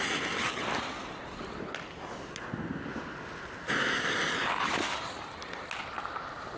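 Fuses of two Weco Super Böller 2 firecrackers fizzing and sputtering, in two hissing spells of about a second each, one at the start and one about three and a half seconds in, with a few short sharp cracks in between. There is no main bang: both firecrackers are misfires.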